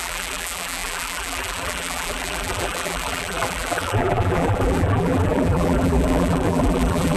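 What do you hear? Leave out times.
Heavy rain falling as a steady hiss.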